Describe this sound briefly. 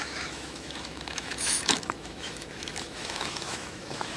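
A feeder rod being cast and its spinning reel worked: short rushes of line zipping off the spool and through the rod guides, with a few small reel clicks.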